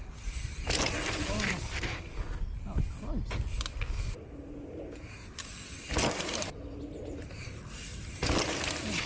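Mountain bike riding a dirt jump: knobby tyres rolling on dirt and a sharp landing thump about five and a half seconds in, with wind buffeting the microphone early on.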